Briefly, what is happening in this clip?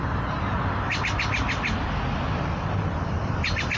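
A bird, which the uploader takes for a Steller's jay, calling in three quick runs of harsh, evenly spaced notes.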